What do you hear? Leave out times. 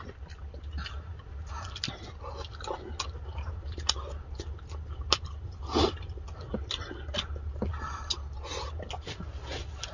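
Two people chewing and biting into lechon pata, deep-fried pork knuckle, close to the microphone: irregular wet mouth sounds and crunches.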